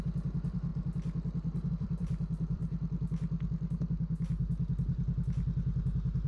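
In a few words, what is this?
motorcycle engine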